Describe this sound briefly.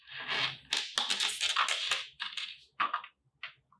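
Close-up handling of a Baseus magnetic TPU cable winder and an earphone cable: two sharp snaps.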